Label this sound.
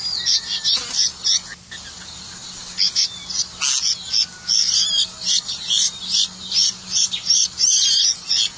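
bird chicks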